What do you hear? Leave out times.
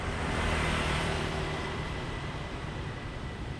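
Road traffic passing close by: cars and motor scooters driving past in a steady stream.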